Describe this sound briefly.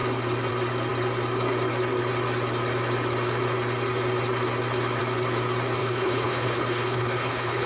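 Taig micro lathe running steadily, its motor and belt-driven spindle humming evenly while the tool turns down a mild steel workpiece.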